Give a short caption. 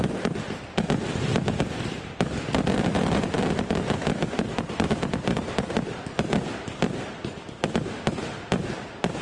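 Consumer-category (F2) fireworks firing.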